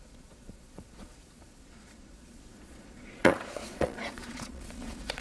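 Stylus tip tapping and clicking against a tablet's glass screen during handwriting: faint, scattered light ticks, with a sharper click about three seconds in and another just after.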